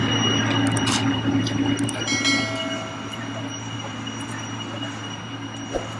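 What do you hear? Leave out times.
Steady low mechanical hum with a faint high whine above it, fading slowly, with an odd faint click.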